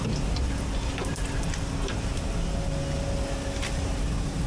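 Scattered light clicks and taps of clear plastic shower hoses being handled and shifted about, over a faint steady background hum.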